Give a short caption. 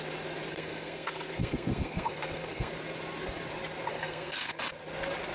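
Irregular light metallic clinks and taps from steel and hand tools being handled: pliers, copper wire and a steel barrel hinge against a thin square steel tube.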